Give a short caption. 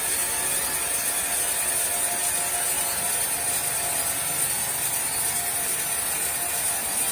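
Sawmill machinery running steadily: electric motors and the big saw wheel turning as a squared timber block is carried along on the rail carriage.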